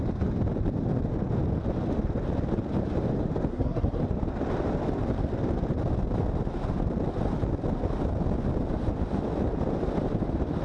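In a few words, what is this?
motorcycle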